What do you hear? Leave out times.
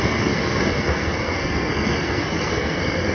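Loaded grain hopper wagons of a long freight train rolling steadily past, an unbroken noise of steel wheels running on the rails.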